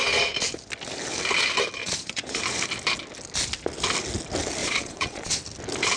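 Empty boiled clam shells clattering and crunching against one another in an aluminium pot as they are handled, an irregular run of many small clicks with a few sharper ones about three and a half seconds in.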